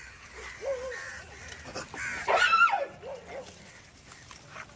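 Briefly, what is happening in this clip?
Dogs barking and yelping in short scattered calls.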